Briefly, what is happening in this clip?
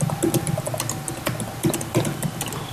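Typing on a computer keyboard.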